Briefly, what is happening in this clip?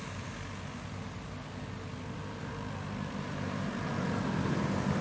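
A pack of junior go-karts racing on a dirt oval, their small engines droning.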